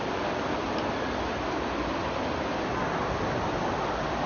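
Trevi Fountain's cascading water rushing and splashing steadily at close range.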